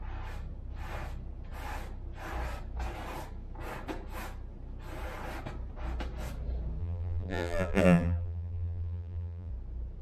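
Paintbrush strokes on canvas: a series of short scratchy rubbing strokes, about one every half second, then a louder, longer stroke about seven and a half seconds in.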